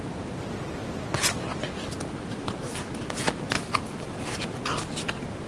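Star Wars Force Attax trading cards being handled in the hands, one card slid and flicked against the others. About one and a half seconds in there is a run of short, irregular clicks and rustles.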